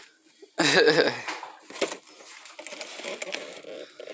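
A short voiced sound, a brief word or exclamation about a second in, then faint handling noise as packages on a kitchen counter are moved.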